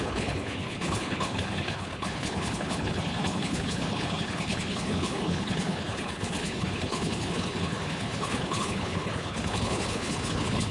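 186FA single-cylinder air-cooled diesel engine running steadily, with a loud rapid diesel knock.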